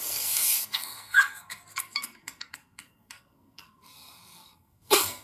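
A child coughing in breathy fits: a long rasping exhale at the start, then two sharp coughs near the end. In between, a run of small clicks and rubbing from the phone held against clothing.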